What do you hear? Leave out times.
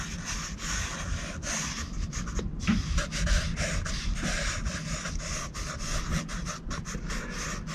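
Felt-tip marker scribbling rapidly on sketchbook paper: a faint, continuous run of quick scratchy strokes.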